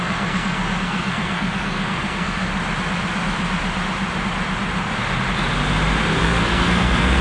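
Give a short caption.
Diesel railcar train idling.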